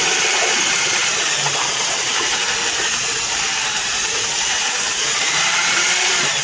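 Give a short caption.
Electric drill with a paddle mixer running steadily, stirring tinted paint.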